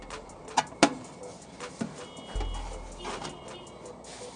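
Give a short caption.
Sharp clicks and dull thumps as a new mica waveguide cover is pressed by hand into its slot on a microwave oven's metal cavity wall.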